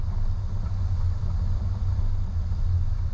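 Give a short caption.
Toyota 4Runner driving up a muddy, snowy dirt trail: quieter cab noise with a few clicks.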